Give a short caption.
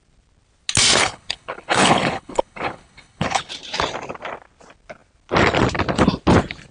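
Handheld staple gun firing staples through clear plastic sheeting into a bamboo frame.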